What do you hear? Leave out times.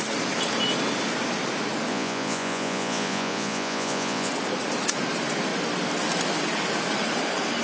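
Steady city traffic noise, an even unbroken hum with no single vehicle standing out.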